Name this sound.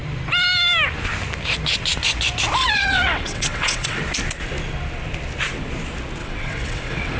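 cat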